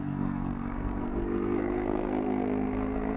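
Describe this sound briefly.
KTM 690 SMC R single-cylinder engine breathing through an Arrow Thunder slip-on exhaust with its dB killer fitted, under way. The pitch rises and falls with the throttle, dropping suddenly several times at upshifts.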